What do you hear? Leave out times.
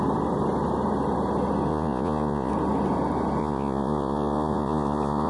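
Crawler combine harvester's diesel engine running steadily under load as the machine creeps up steel loading ramps onto a truck.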